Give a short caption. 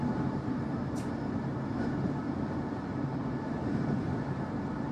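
Cabin noise inside a ČD class 460 electric multiple unit running at speed: a steady rolling rumble of wheels on rail.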